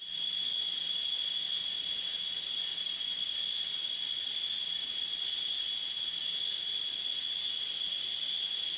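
Steady, high-pitched insect chorus: one unbroken shrill tone over a faint hiss. It cuts in abruptly just after the start and cuts off abruptly shortly before the end.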